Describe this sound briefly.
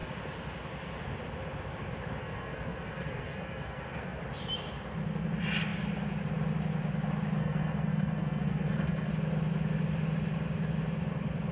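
Union Pacific freight train of loaded flatcars rolling past: a steady rumble and clatter of wheels on the rails.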